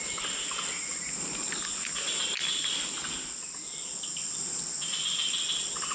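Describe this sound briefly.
Steady high insect drone of crickets or cicadas in tropical forest.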